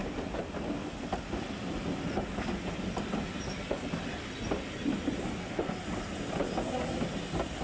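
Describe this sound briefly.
Steam-hauled train of coaches passing close by, its wheels clattering over the rail joints.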